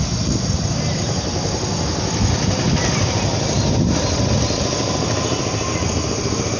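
Outdoor rural ambience: a steady low rumble, with faint insect chirring above it and a brief louder swell about four seconds in.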